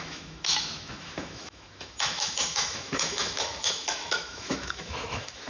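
Wall light switches being flicked off one after another: a single click, then a quick run of about a dozen clicks over some two and a half seconds.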